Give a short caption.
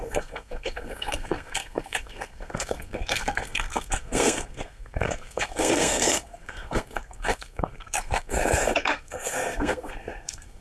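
Close-miked eating: chewing and crunching of food, with many short mouth clicks and smacks, and a few longer noisy stretches that fit slurping from a bowl.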